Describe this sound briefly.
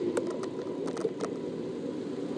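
Steady rolling rumble of a bicycle riding along a tiled sidewalk, with a few sharp knocks.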